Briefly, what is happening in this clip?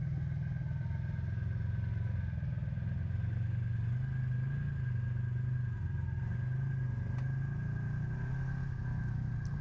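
Kawasaki KRX side-by-side's parallel-twin engine running at low crawling speed.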